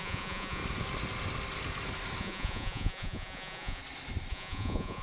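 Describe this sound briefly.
Oldsmobile Alero's 3400 V6 idling steadily at just over a thousand rpm, just jump-started after sitting, with a steady high whine over the engine note. Scattered knocks and thumps come through it, mostly in the first part.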